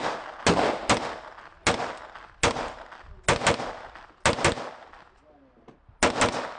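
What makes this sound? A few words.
rifle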